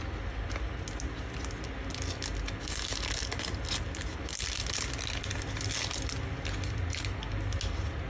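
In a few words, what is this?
plastic bag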